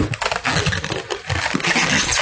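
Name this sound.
plastic wrapping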